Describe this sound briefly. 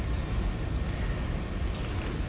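A steady low rumble, with a few faint rustles of paper as the printed drill planner sheets are handled and the page is changed.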